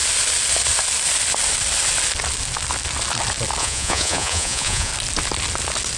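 Common prawns frying in oil in a steel paella pan, a loud dense sizzle. About two and a half seconds in it drops to a quieter sizzle from the paella rice and prawns, with scattered crackles and pops.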